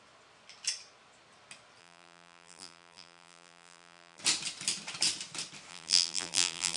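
Akedo battle-toy controllers being button-mashed so the two plastic figures strike each other: a rapid, loud run of hard plastic clacks and clicks starting almost four and a half seconds in. Before it come a few single clicks of a figure being snapped onto its controller.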